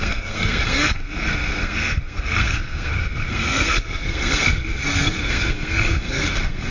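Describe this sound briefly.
Dirt bike engine running hard while being ridden along a rough dirt track, its revs rising and falling, over a heavy wind rumble on the bike-mounted microphone and clattering from the bumps.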